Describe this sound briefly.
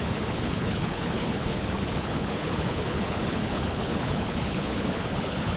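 Steady rushing of running water.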